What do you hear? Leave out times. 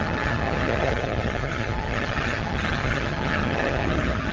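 Express passenger train's coaches rushing past at speed: a steady rumble with wheels clattering over the rail joints.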